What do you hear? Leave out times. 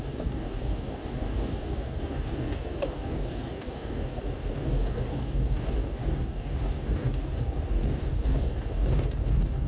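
Inside a car cabin while driving on an unpaved dirt road: a steady low rumble of engine and tyres that swells and eases a little, with a few faint clicks.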